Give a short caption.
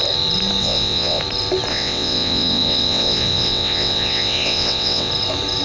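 Night chorus of insects and frogs.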